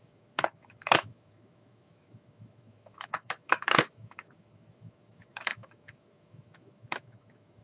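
Small plastic bottles of diamond-painting drills clicking and clacking as they are handled and set into a plastic storage case's compartments. A handful of sharp knocks comes at irregular intervals, the loudest about a second in and again about three and a half seconds in.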